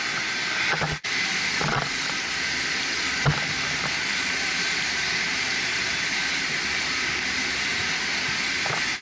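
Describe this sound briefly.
Steady rushing hiss of water and running circulating pumps in a chiller plant pump room, broken by several brief dropouts.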